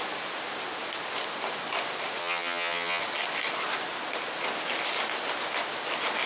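Small kitchen knife cutting and scraping through a torpedo scad on a plastic cutting board: a run of soft crisp ticks and scrapes, busiest about one and a half to three and a half seconds in.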